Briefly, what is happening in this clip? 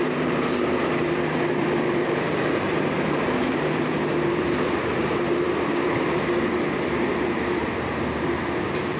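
Indonesian diesel-hauled passenger train pulling slowly out of the station: a steady engine hum with the rumble of wheels on rails.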